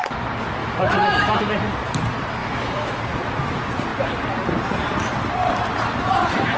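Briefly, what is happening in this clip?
Distant shouts and calls of players in an outdoor soccer game.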